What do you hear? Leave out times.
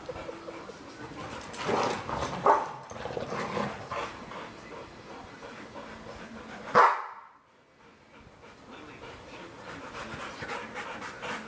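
Young American Bulldog making dog vocal sounds and panting as it wriggles about on a couch.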